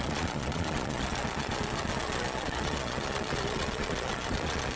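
1936 John Deere two-cylinder tractor engine idling, with a steady, even beat.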